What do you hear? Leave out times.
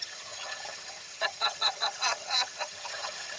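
Kayak paddle strokes on calm sea water: the blades dipping and splashing as the kayak is paddled.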